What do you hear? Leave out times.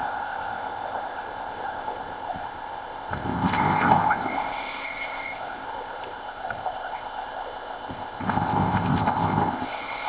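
Scuba breathing heard underwater.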